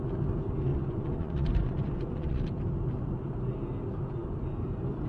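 Steady low rumble of a car driving on a snow-covered highway, tyre and engine noise heard from inside the cabin. A few faint clicks come between one and two seconds in.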